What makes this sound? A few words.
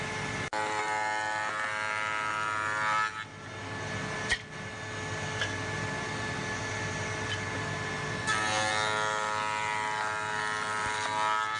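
shaper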